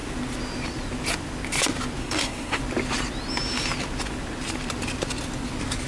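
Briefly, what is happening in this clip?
Pokémon trading cards handled fresh from a booster pack: soft rustles and a few sharp clicks and flicks as the cards are slid apart.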